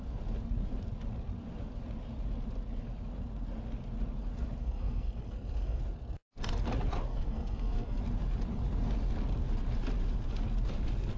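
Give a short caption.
Steady low rumble of wind and bicycle tyres on a concrete path, picked up by a handlebar-mounted camera while riding.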